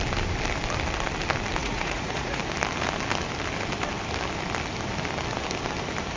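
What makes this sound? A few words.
river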